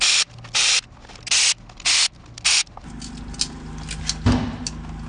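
Ratchet wrench swung in quick back-and-forth strokes, its pawl rasping about twice a second, loosening bolts to drain the transmission fluid. It stops about two and a half seconds in, leaving a steady low hum, with a single loud clank near the end.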